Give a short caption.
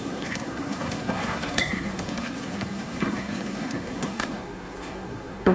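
Scattered light clinks and knocks, like household items or dishes being handled, over a steady low hum.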